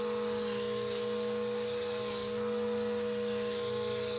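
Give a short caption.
Table-mounted router running at full speed with a steady high whine.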